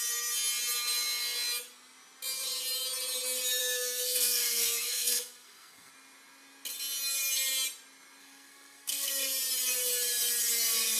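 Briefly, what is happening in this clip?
A Black+Decker rotary tool with a small cutoff disc is cutting into the thin steel wall of a tin can: a harsh, high grinding hiss over the steady whine of the tool's motor.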